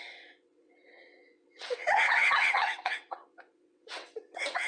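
A person laughing: a loud burst of laughter about two seconds in, then a run of short, rhythmic laughs near the end.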